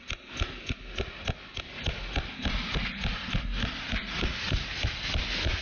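Cold welding machine pulsing as it tacks hand-fed filler wire into a sheet-metal corner seam: a sharp snap about three times a second, each pulse laying one weld spot, over a steady hiss.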